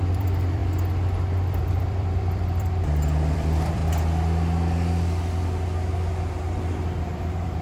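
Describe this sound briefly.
Mitsubishi Colt L300 minibus engine, heard from inside the cab, running hard at speed; its pitch drops and climbs several times as the driver lets off and shifts.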